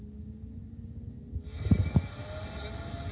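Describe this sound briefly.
Blower-door fan starting up to pull a vacuum on the house.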